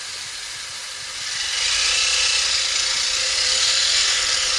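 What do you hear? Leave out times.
Motorcycle riding along a city street, heard from a camera mounted on the bike.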